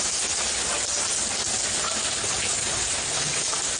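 Water from overhead sprinklers falling like rain onto the soil and shiitake mushroom logs: a steady, faint hiss of drops with small scattered taps. The sprinklers are running well, with the water landing on the mushroom logs.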